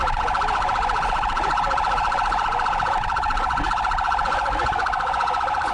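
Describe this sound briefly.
Police siren.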